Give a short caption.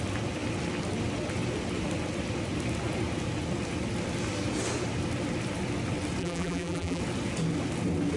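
Steady sizzle of food frying in hot oil in a large wok. A few short knocks and clinks break through.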